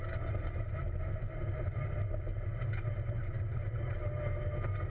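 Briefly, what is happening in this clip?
Peugeot 207 rally car driven hard on a dirt road, heard from inside the cabin: a steady, loud engine note whose pitch rises and falls gently, over a heavy low rumble, with a few sharp clicks.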